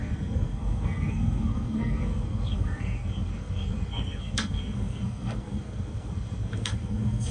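53-inch Casablanca Halogen Star ceiling fan running with five blades: a steady low motor hum. Faint high chirps come and go over it, with a few sharp ticks in the second half and a louder rustle near the end.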